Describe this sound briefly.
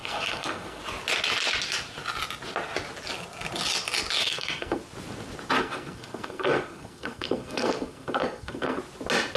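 Protective adhesive film being peeled off an orange acrylic laser-shield panel. The plastic film crinkles and rustles in stretches, with scattered sharp clicks and taps as the sheet is handled.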